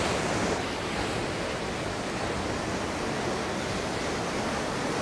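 Rough sea surf breaking and washing over a rocky shore: a steady, dense rush of churning water.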